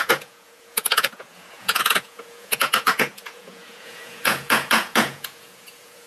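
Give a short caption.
A steel chisel tapped with a hammer into Taiwan cypress along a dovetail baseline. The taps come in quick bursts of three to six light blows, about six bursts in all, with the chisel moved to the next socket between bursts.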